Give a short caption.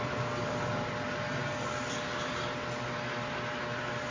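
Steady mechanical background hum with a thin, constant high whine and no sudden sounds.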